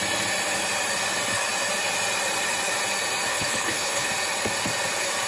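Electric hand mixer running steadily, its beaters churning a wet flour dough, with two short knocks about four and a half seconds in.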